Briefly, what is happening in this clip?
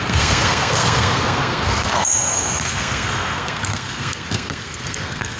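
A basketball being dribbled on a hardwood gym floor, with sharp repeated bounces and short high-pitched sneaker squeaks as players cut and change direction.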